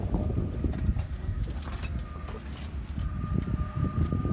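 Open-air market ambience on a handheld phone microphone while walking: a heavy, uneven low rumble with faint voices in the background. A thin steady high tone comes in about two seconds in.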